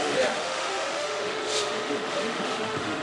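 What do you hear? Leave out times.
Monster truck engines running and revving at a rally, heard from a television broadcast.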